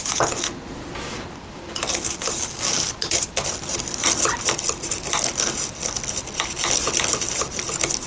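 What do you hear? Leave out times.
Toothbrush bristles scrubbing the corroded battery contacts of a Sony MZ-N707 MiniDisc Walkman, a fast scratchy rubbing in runs of strokes with short pauses, as alkaline battery-leak corrosion is brushed off.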